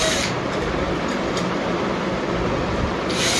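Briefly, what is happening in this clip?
Cordless drill-driver whirring in four short runs, driving the stem bolts of a bicycle being assembled.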